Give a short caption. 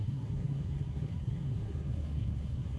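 Street traffic: a low, uneven rumble of passing vehicle engines.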